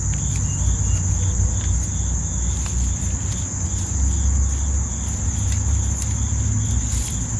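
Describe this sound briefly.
Insects chirring steadily outdoors: a continuous high buzz with a faint, evenly repeating chirp beneath it, over a low uneven rumble.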